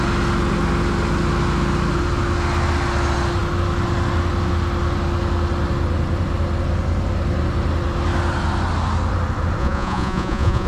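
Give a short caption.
ATV engine running under way on a trail ride, a steady loud drone whose pitch shifts a little.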